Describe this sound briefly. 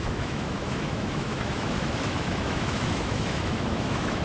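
Heavy surf breaking right at the shoreline, a continuous rushing wash that swells and eases as each wave crashes and runs up the sand.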